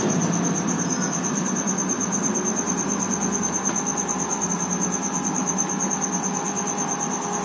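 A cricket chirping: one steady, high-pitched trill in rapid even pulses, over a faint low hum.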